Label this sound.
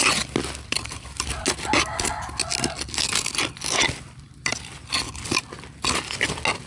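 digging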